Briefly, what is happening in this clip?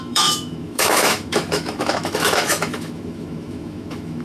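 Kitchen drawers being rummaged: metal cutlery, utensils and pots clattering and clinking against each other in repeated short bursts.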